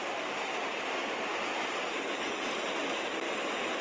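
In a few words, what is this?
waterfall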